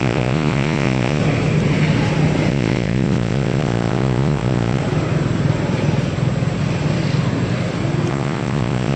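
Steady low engine rumble, a little louder about three seconds in.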